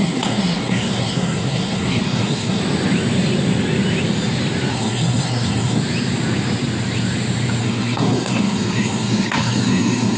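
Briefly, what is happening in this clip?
Outdoor ambience dominated by a steady high-pitched insect drone.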